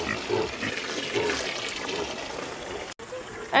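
Water from a garden hose splashing into a plastic kiddie pool as it fills, with a pig grunting. The splashing cuts off about three seconds in.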